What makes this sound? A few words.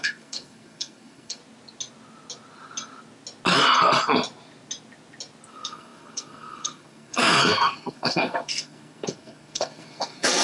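cough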